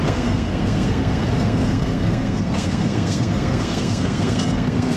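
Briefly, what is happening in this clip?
Long freight train of mostly empty intermodal container flat wagons rolling steadily past: a continuous rumble of wheels on rail with rapid clickety-clack over the rail joints.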